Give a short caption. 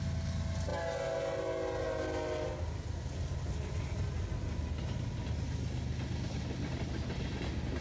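Freight train's diesel locomotive horn sounding one long blast.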